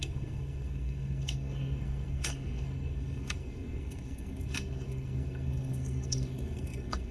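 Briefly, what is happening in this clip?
Old battery adhesive being picked at and peeled off inside a MacBook Pro's case by fingernail and scraper tool: sporadic small clicks and ticks at irregular intervals over a steady low hum.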